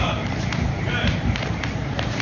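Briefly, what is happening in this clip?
Jump rope slapping the gym floor in a steady, quick rhythm of clicks as she skips, over a low steady hum.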